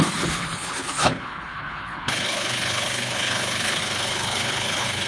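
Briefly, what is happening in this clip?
Scratching and rubbing of a marking tool drawn along a plywood plank, with a couple of sharp knocks.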